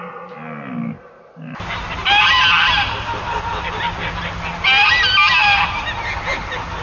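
Canada geese honking in two short bouts of several honks each, about two seconds and five seconds in, over a low steady hum.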